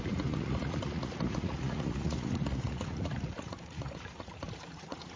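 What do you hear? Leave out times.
Electrolysis cells of a 354-plate HHO generator at full output, gas bubbling and fizzing steadily through water in a clear tank, over a faint steady hum.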